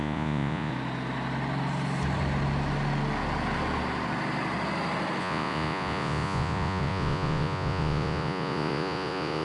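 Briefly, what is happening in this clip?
A truck-like engine running steadily, its pitch stepping and gliding up and down.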